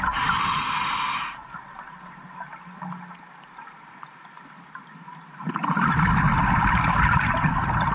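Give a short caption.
Scuba regulator breathing underwater.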